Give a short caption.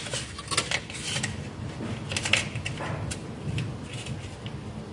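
Metal spoon clinking and scraping against a glass mixing bowl as dumpling filling is scooped out, in scattered sharp knocks at irregular intervals.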